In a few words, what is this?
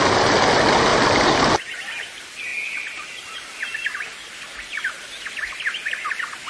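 stream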